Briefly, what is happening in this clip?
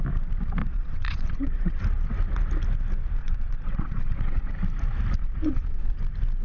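Water rushing past a GoPro in its waterproof housing as a subwing is towed through the lake.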